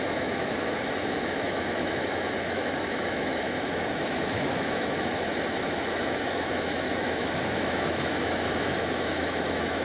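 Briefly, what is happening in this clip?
Soto WindMaster canister gas stove burning at full flame under a covered pot: a steady hissing roar.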